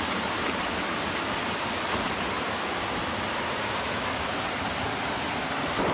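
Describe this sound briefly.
Rushing white water of a river rapid heard from a kayak.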